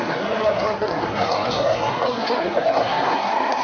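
Basketball being dribbled on a hardwood gym floor, sharp bounces heard over crowd voices.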